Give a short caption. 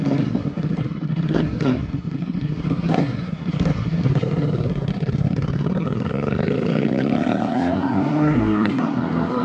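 Suzuki GSX-8S's 776 cc parallel-twin engine through a full M4 exhaust.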